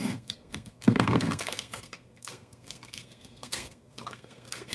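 Plastic packaging being crinkled and opened to unpack a small exhaust manifold, with irregular light clicks of small parts and tools handled on a workbench. The loudest rustle comes about half a second in.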